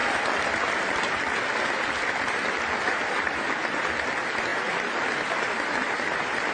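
Large arena crowd applauding, a steady dense clapping.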